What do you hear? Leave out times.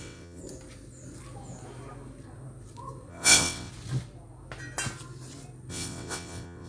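Metal spoon clinking against a ceramic bowl: a handful of separate clinks.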